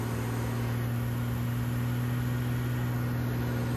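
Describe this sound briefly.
Small propeller plane in flight, its engine and propeller running steadily and heard from inside the cabin as a loud, even drone with a low hum.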